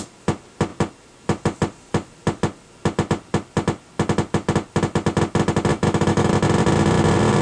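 Rob Hordijk Rungler's pulsed output: a train of sharp clicks, sparse and uneven at first, coming faster as the VCO A rate knob is turned up. Near the end the clicks run together into a continuous pitched buzz as the pulse rate reaches the audio range.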